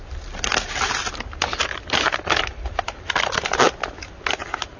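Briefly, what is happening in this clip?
Plastic-foil snack packet crinkling as it is handled and opened by hand, in irregular bursts.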